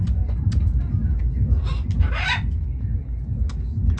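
White cockatoo giving a short, harsh squawk about two seconds in that rises in pitch, with scattered sharp clicks around it.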